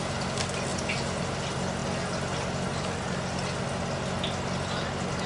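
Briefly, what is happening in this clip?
Steady low hum with a faint hiss and a few soft clicks: the background of a kitchen room.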